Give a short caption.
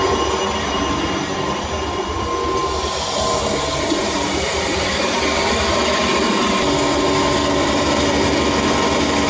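Allett Stirling battery-powered cylinder (reel) mower running as it is pushed across a lawn.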